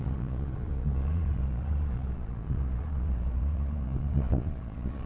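Steady low road rumble of a vehicle under way: engine and tyre noise at cruising speed, with no change through the stretch.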